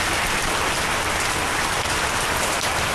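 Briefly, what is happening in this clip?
Heavy rain falling steadily: a dense, even hiss of rain, with scattered sharp taps of individual drops striking a nearby surface.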